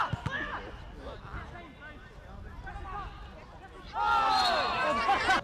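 Men shouting on a football pitch during play, with a dull thump under half a second in. About four seconds in, several voices break into a loud, sustained shout together.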